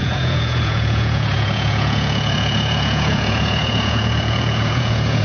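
Boat engine running loud and steady on the canal, with a deep hum and a high whine that slides slowly lower in pitch.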